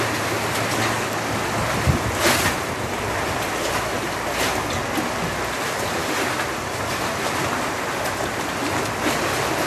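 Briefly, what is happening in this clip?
Sea surf washing steadily against the shore, with a few brief sharp clicks scattered through.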